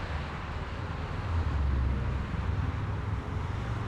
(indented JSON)
{
  "title": "Richartzstraße, Köln - midnight walk, ambience /w church bells",
  "date": "2020-09-30",
  "description": "Köln, Cologne, walking from the Dom cathedral to Breite Str. around midnight, church bells, cars, cyclists, homeless people, pedestrians, various sounds from ventilations, billboards etc.\n(Sony PCM D50, Primo EM172)",
  "latitude": "50.94",
  "longitude": "6.96",
  "altitude": "63",
  "timezone": "Europe/Berlin"
}